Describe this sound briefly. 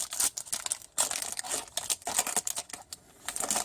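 A Pokémon booster pack's wrapper being torn open and crinkled in the hands as the cards are pulled out: a run of irregular crackles and rustles.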